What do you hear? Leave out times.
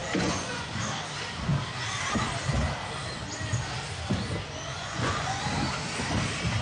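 1/10-scale X-Ray electric RC buggy running laps on a carpet track: a high motor whine that rises and falls with the throttle, with several short sharp knocks from the car striking the track.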